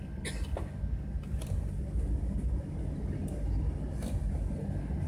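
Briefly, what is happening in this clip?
Cabin noise inside a Boeing 737-900ER taxiing: a steady low rumble of its CFM56-7B engines at taxi power and the wheels rolling.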